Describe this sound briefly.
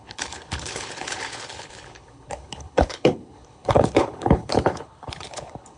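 Paper crinkling and rustling under hands and a wooden rolling pin as pie dough is rolled out, uneven and scratchy.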